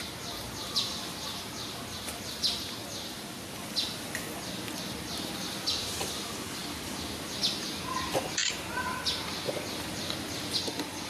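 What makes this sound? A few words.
bird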